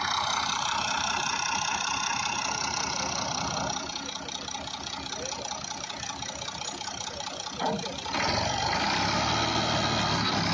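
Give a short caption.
A fainter steady hum.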